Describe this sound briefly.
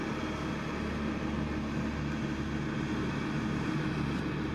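Diesel engine of heavy road-construction machinery running steadily.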